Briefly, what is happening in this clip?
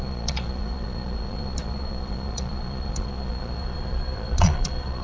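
Irregular clicks of a computer mouse and keyboard while sculpting in Blender, over a steady electrical hum, with a few dull low bumps.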